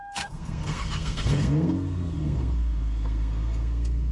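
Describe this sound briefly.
Toyota MR2 Spyder's swapped-in 2ZZ-GE 1.8-litre four-cylinder engine.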